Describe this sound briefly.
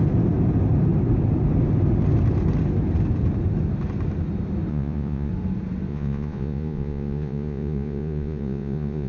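Cabin noise of an Airbus A320-family jetliner landing, heard from a window seat over the wing.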